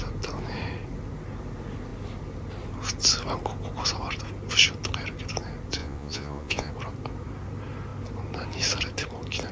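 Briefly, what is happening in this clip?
A person whispering softly, with many short hissy, clicky sounds scattered irregularly over a low steady hum.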